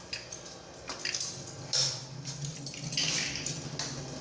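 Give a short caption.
Scattered clicks, knocks and light rattles.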